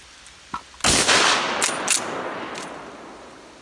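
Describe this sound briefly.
Steyr Mannlicher M95/30 straight-pull carbine in 8x56mmR: handling and loading clicks.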